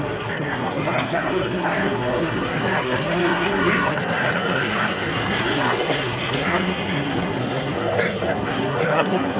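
Crowd ambience: many voices chattering and calling over a steady rumble of road traffic.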